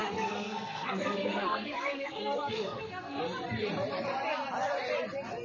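Crowd chatter: many people talking at once in overlapping voices, with no single speaker standing out.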